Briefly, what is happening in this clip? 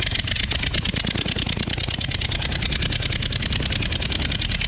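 Verner 3V three-cylinder radial aircraft engine running with an even, rapid firing beat.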